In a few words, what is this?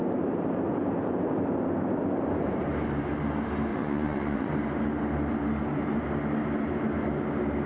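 turboprop aircraft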